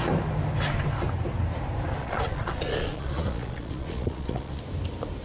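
A few small clicks and knocks of hand tools on metal as a bolt is turned to draw a new crankshaft pulley seal into a Porsche 356 engine case, over a low steady hum.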